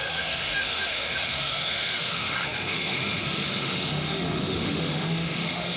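Steady, dense street noise: many voices mixed with the running of vehicle engines.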